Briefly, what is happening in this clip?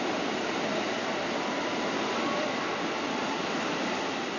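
KRL commuter electric train running along the station tracks: steady wheel-on-rail rumble and hiss.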